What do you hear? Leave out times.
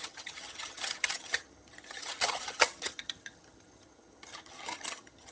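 Aluminium foil crinkling and crackling as it is peeled off the tops of ceramic ramekins, in several irregular spells with short pauses between.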